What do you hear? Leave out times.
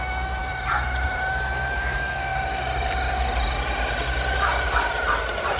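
Garden-railway model of a DB class 218 diesel locomotive running with its coaches: a steady high whine from the drive and running gear over a low rumble on the track.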